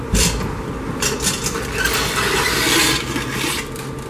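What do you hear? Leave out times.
Clicks, knocks and crinkling aluminium foil as a foil-covered baking dish on a wire trivet is handled and its foil is peeled off.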